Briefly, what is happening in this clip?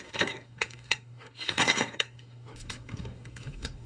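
Ice cubes clattering into an empty drinking glass in a few sharp, clinking drops.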